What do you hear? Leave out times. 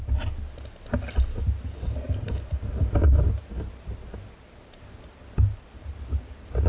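Underwater sound of a river picked up through a submerged camera housing.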